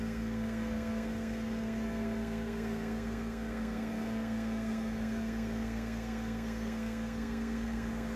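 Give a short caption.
John Deere compact tractor's diesel engine running at high revs.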